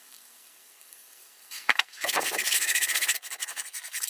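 A hand tool scraping rapidly across the wooden handle end and wedge set in an axe head's eye, trimming them down. After a single click, the scraping starts about halfway through and breaks into quick separate strokes near the end.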